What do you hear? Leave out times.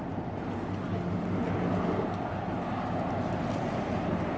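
Diesel engine of a passing chemical tanker running with a steady low drone, with wind noise on the microphone.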